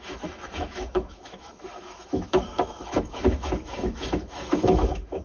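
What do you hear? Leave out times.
Irregular knocking and clattering as things are handled and put away inside a small wood-panelled truck camper, with cupboard or drawer doors among them. A few sharp knocks stand out.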